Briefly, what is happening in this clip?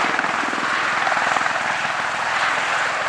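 A run of edited field recordings of military aircraft: steady engine and rotor noise from a V-22 Osprey tiltrotor and helicopters, changing abruptly at each cut.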